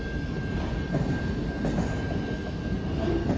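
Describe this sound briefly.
Autorack freight cars rolling slowly past: a steady rumble of steel wheels on rail.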